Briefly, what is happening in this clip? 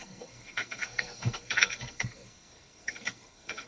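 Typing on a computer keyboard: short, irregular keystroke clicks in uneven runs.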